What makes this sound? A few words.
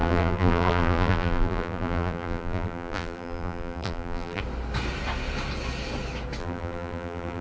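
bus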